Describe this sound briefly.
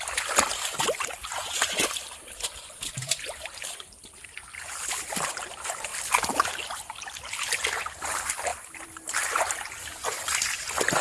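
Shallow muddy pond water splashing, sloshing and trickling irregularly as hands grope and dig through the mud under the water.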